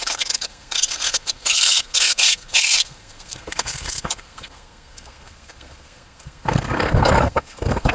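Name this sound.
hand file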